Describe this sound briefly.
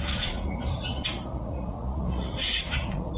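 Common grackles giving short, harsh calls, about five of them at irregular gaps, faint.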